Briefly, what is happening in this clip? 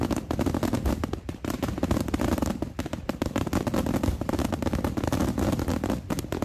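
Daytime aerial fireworks: shells bursting overhead in a rapid, dense barrage of bangs and crackle.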